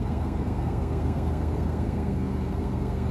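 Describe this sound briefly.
Massey Ferguson 241 tractor's diesel engine running steadily.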